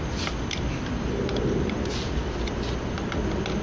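Scattered light metallic clicks and taps as small bolts are handled and fitted by hand into a chrome air-filter cover.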